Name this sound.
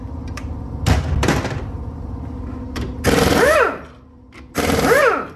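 impact wrench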